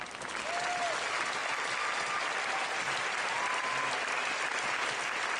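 An audience and the people on stage clapping: the applause swells within the first second and then holds loud and steady, with a few short calls from voices over it.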